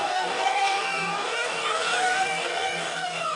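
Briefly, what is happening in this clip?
Tamiya 1/14 Scania 770S RC truck pulling away, its running sound rising in pitch as it speeds up, holding.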